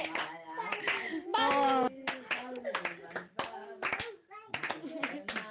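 Several people clapping their hands, quick and uneven, with voices calling out over the claps.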